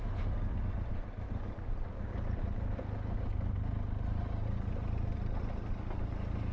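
Benelli TRK 502X motorcycle's parallel-twin engine running steadily under way, with heavy low rumble from wind and road on the camera microphone.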